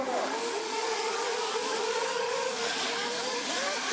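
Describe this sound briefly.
A pack of 1/8-scale nitro RC off-road buggies launching at the race start.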